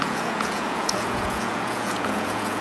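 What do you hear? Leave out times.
Wooden ice-cream stick stirring glue and dye in a plastic bowl, giving a few light clicks over a steady low room hum.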